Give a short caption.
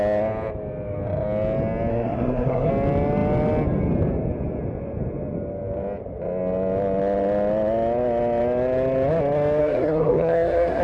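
Direct-drive two-stroke racing kart engine at full throttle, heard from on board, its pitch climbing along each straight.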